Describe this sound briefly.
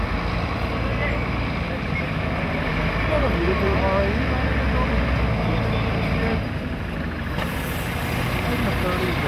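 A large vehicle's engine idles with a steady low rumble.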